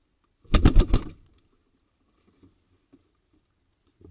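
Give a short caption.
A pigeon beating its wings and scuffling against the walls and nesting straw of a nest box while a barn owl attacks it, in about eight separate bouts of loud flapping with quiet gaps between.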